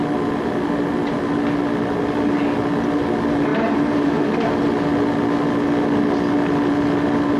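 Steady background hum with a single held tone and an even hiss, the room tone of an old videotape recording. A faint brief sound comes about three and a half seconds in and again a second later.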